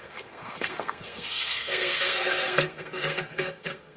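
Handling noise of a steel tape measure and an aluminum toe plate as the tape is hooked onto the plate: a few light clicks, then a scraping, rattling stretch about one and a half seconds in, then more light metal ticks.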